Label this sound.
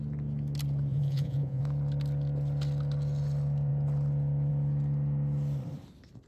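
engine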